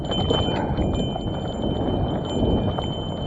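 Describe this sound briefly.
Hardtail cross-country mountain bike on skinny tyres rolling down a dirt trail.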